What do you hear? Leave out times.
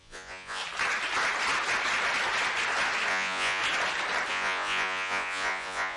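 Audience applauding.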